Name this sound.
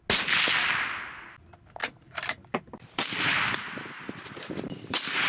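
rifle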